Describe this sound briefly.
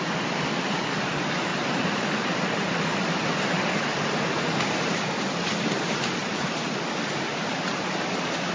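Muddy floodwater from Fourmile Creek rushing in a steady churn across a washed-out asphalt road.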